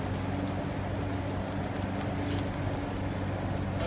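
Steady low mechanical hum with a constant rushing noise, and a few faint crackles from the open charcoal fire under a spit-roasted suckling pig.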